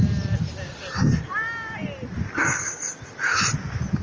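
Gusty wind rumbling on the microphone, with faint, distant, high arcing calls about one and a half seconds in.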